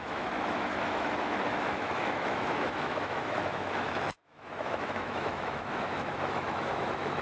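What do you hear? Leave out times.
Steady jet roar of a United CRJ regional jet's two rear-mounted turbofans taking off, heard from across the airfield as an even rushing noise.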